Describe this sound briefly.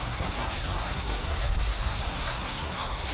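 Steady rush of river rapids with autumn insects chirping in quick high ticks throughout.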